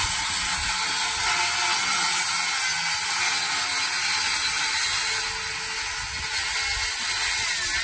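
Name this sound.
machine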